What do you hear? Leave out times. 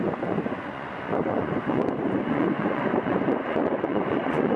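Boeing 747's four jet engines at takeoff thrust as the airliner rotates and lifts off.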